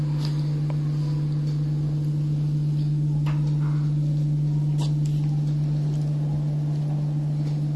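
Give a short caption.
A steady low hum, one unchanging tone with a fainter tone above it, with a few faint clicks.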